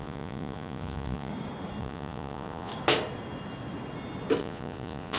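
A few sharp clinks with a short metallic ring, one about three seconds in and two more near the end, as a metal can and small hand tools are set down and picked up on a table, over a steady low hiss.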